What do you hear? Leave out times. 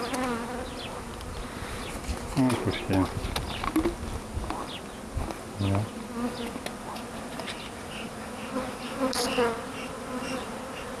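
Honeybees buzzing at an opened hive, a steady hum, with a few brief knocks.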